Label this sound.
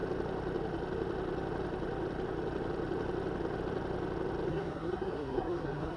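engine idling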